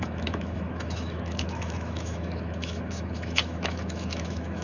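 Photocards and plastic binder sleeves being handled: scattered small clicks and crinkles, the sharpest about three and a half seconds in, over a steady low hum.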